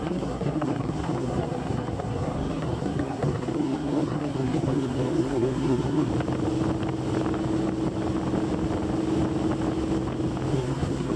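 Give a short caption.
Motorboat engine running at cruising speed with a steady drone, over the rush of water and spray along the hull and wind buffeting the microphone.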